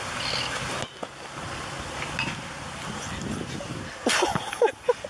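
A football struck hard with a kick about half a second in, then a second sharp knock about a second and a half later as the ball hits the crossbar. Short shouts of voices near the end.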